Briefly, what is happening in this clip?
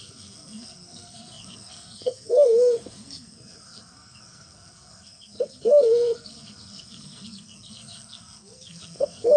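Forest pigeon cooing.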